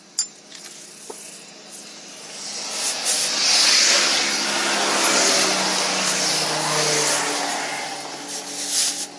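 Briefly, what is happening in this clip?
Charcoal forge crackling and spitting over a low steady hum as a lawnmower-blade knife blank heats. Later the hot steel blade is quenched in a trough.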